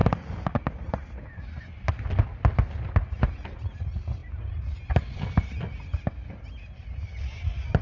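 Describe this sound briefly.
Fireworks display going off: a rapid, irregular series of bangs and crackles over a steady low rumble.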